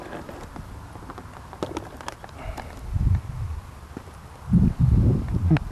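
Dull thumps and light knocks from a model jet's foam airframe being handled and carried, picked up by a camera mounted on the plane; the loudest thumps come in a cluster near the end.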